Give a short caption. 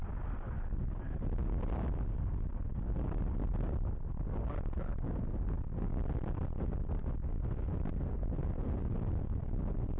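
Loud, steady wind buffeting on the microphone of a camera held out of a moving car's window, with the car's road noise underneath.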